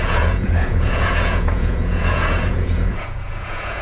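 A long-handled concrete finishing tool scraping over fresh, wet concrete in repeated strokes, about once a second. A steady low engine hum runs underneath and stops about three seconds in.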